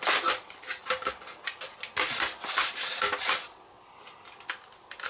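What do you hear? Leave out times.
Adhesive tape being peeled and ripped off in short, scratchy pulls, several times, with small clicks from handling plastic parts between them.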